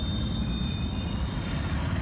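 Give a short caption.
Heavy mixed city traffic at a road junction: buses, auto-rickshaws, motor scooters and cars run past in a steady rumble.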